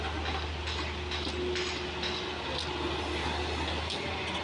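Daewoo hydraulic excavator's diesel engine running steadily under load as the machine swings a loaded bucket, with a brief held whine near the middle and scattered light clicks.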